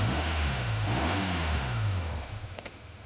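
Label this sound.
motorcycle engine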